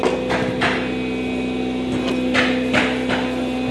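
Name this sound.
hum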